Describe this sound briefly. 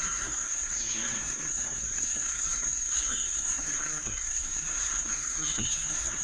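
Steady high-pitched insect chorus, with the low rumble of bicycle tyres rolling on a dirt trail beneath it.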